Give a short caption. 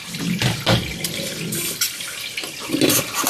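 Paper and card packaging being handled.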